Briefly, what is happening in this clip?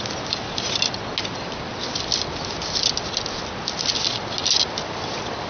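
Irregular light clicks and rustles of 8 mm beech dowel sections of takedown atlatl darts being handled and knocked together, with a fabric bag rustling.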